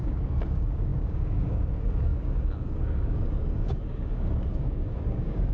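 Car driving along a dirt road, heard from inside: a steady low rumble of engine and tyres, with a couple of faint knocks about half a second in and again near the end.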